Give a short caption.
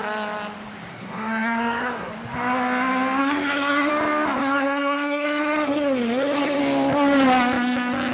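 Rally cars driven flat out past spectators on a tarmac stage, engines revving hard, their pitch climbing through the gears and dropping on shifts and lifts several times.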